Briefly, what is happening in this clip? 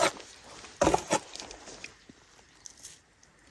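Wood knocking and scraping: a string of sharp knocks with rubbing between them.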